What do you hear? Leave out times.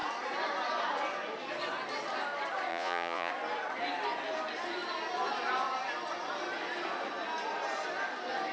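Many people talking at once: an indistinct babble of overlapping voices.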